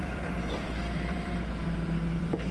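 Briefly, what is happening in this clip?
The engine and hydraulics of an amphibious dredger run with a steady hum while its backhoe arm digs sediment from the lake bed.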